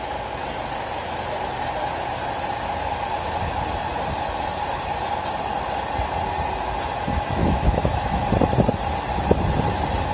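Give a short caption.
City bus pulling away and driving past close by on a wet street. Its engine rumble builds and is loudest as it passes.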